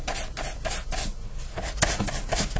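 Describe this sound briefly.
Small paintbrush dabbing and stroking wet paint on paper, very close to the microphone.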